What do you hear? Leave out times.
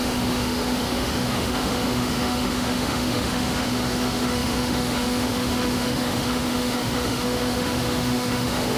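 Vertical wind tunnel blowing a steady rush of air with a constant low hum from its fans, while a person floats in the airflow.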